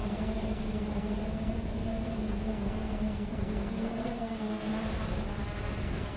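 Quadcopter drone's motors and propellers humming steadily, picked up by the camera on the drone itself, with wind rumbling on the microphone. The hum's pitch wavers a little about four seconds in.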